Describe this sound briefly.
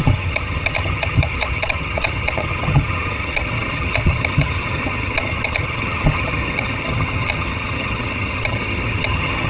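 BMW G 310 GS motorcycle riding slowly over a rough dirt track: constant rattling clicks and knocks as the bike and camera mount jolt over the bumps, above a low single-cylinder engine note.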